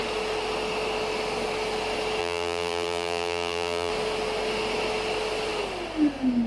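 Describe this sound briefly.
Electric wall chaser and construction vacuum started together through the vacuum's power-tool socket.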